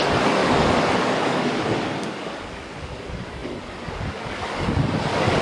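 Black Sea surf washing onto a pebble beach, loud at first, easing off around the middle and building again near the end, with wind buffeting the microphone.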